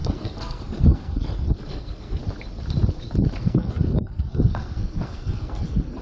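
Footsteps going down stairs and onto a tiled floor, about two steps a second.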